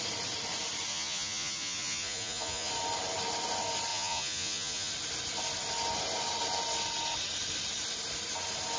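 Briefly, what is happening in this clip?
UDM-2216 three-axis CNC machining center milling a steel mold core: a steady, harsh hiss of the cutter working the steel.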